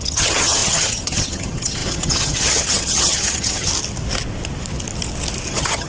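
Dry oak leaves rustling and crinkling in irregular bursts as a hand works through the leaf litter to pick a morel.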